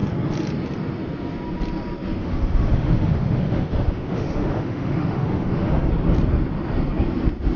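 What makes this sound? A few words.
jet aircraft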